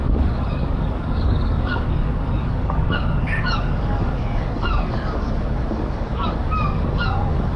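Gulls calling, many short harsh calls overlapping, some sliding up or down in pitch, over a steady low background noise.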